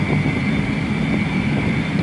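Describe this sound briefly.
Cessna Citation II's twin Pratt & Whitney JT15D turbofan engines running at low taxi power: a steady high whine over a low rumble, the whine easing off as the jet moves away.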